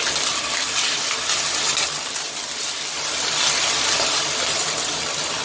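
Broccoli and chicken nuggets sizzling in a hot wok with a little added water, stirred and tossed with a spatula that clicks against the pan a few times.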